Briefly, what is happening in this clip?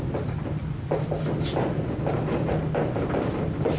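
Marker writing on a whiteboard: an irregular run of short taps and squeaks as letters are stroked out, over a steady low hum.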